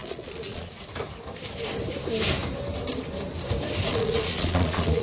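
Racing homer pigeons cooing, several wavering low coos overlapping, with scattered short clicks.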